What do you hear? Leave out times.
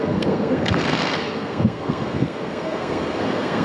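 Aerial firework shells bursting, a series of sharp bangs.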